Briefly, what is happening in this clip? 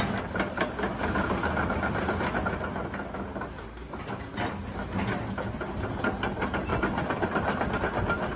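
Volvo EC140EL tracked excavator running as its boom, arm and bucket are worked.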